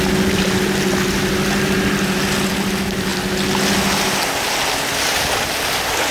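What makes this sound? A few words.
boat engine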